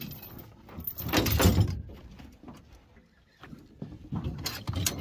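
Irregular knocks, bumps and rustling as an angler moves about a small aluminium boat and reaches for the landing net. It is loudest about one and a half seconds in, quieter in the middle, and busy again near the end.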